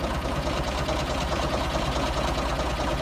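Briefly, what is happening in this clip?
Small narrow-gauge diesel locomotive engine idling steadily with a knocking beat.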